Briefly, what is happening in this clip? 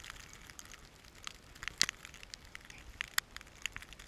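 Blizzard snow pelting the camera, irregular sharp ticks and crackles over a faint low wind rumble.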